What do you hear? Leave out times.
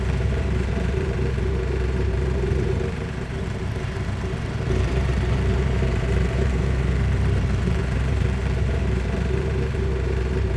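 Small DC electric motors of a homemade toy tractor running with a steady hum as its screw auger drills into dry soil.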